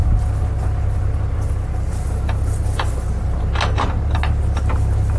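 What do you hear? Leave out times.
Low wind rumble on the microphone.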